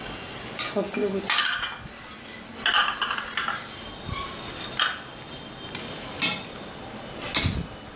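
Stainless steel bowls and thali plate clinking as they are moved about and set down: a string of sharp metallic clinks, about six in all, some in quick clusters.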